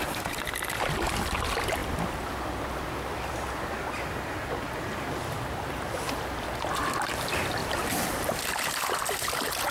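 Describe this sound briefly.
A river running steadily over shallow riffles, a continuous rushing hiss.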